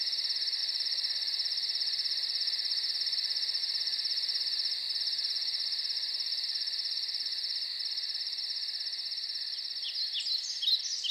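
A steady, high-pitched insect chorus trilling on without a break. Birds begin chirping near the end: short, falling, dawn-chorus calls.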